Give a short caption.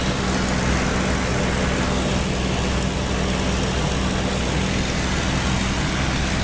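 World War II fighter's V-12 piston engine running steadily in cruise flight, heard from inside the cockpit with wind and propeller noise over the canopy.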